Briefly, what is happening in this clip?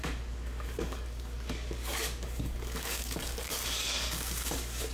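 A sealed trading-card hobby box being unwrapped and opened, and its packs handled: crinkling and tearing wrapper plastic, with cardboard rustles and small clicks coming in irregular bursts. A steady low hum runs underneath.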